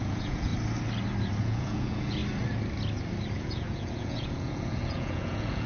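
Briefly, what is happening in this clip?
Street traffic.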